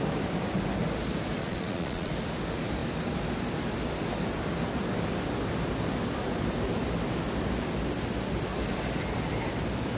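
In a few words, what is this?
waterfall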